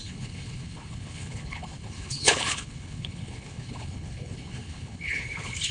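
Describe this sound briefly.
Wooden paddle dipping into shallow canal water.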